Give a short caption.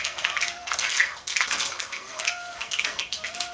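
Metal spoon clinking and scraping against the sides of a wok in quick, irregular taps while stirring dried red chillies in hot oil.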